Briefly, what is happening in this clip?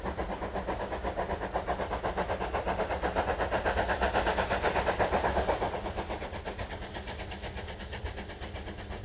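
Steam locomotive working a train up the line.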